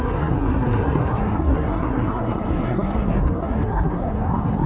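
Steady low rushing noise of riding an e-bike among traffic, mostly wind on the microphone, with small scattered clicks.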